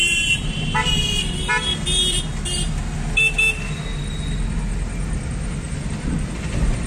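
Vehicle horns in city traffic honking in a quick series of short toots during the first half, heard from inside a moving car. Under them runs the steady low rumble of the car's engine and road noise.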